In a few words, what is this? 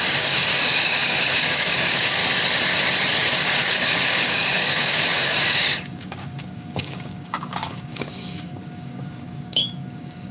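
heat gun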